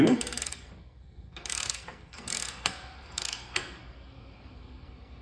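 Socket ratchet clicking in four short bursts of fast clicks as a nut at the lower rear-shock mount is run down.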